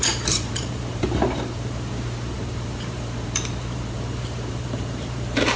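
Chopsticks clicking lightly against a white plate as food is picked up: a few short clicks soon after the start, a softer one a little later, and a couple near the end, over a steady low hum.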